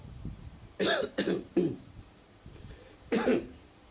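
A man coughing: three coughs in quick succession about a second in, then another near the end.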